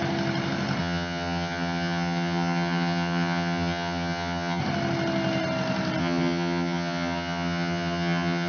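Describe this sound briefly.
Case 530CK tractor-backhoe engine running steadily while the backhoe digs.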